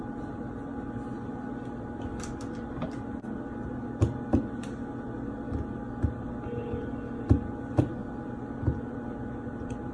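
Fingers tapping on a kitchen countertop: a handful of sharp, irregular taps in the second half, over a steady background hum.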